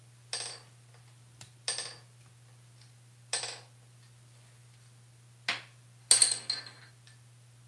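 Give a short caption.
An African grey parrot knocking a wooden drumstick against a hard marble counter and sink.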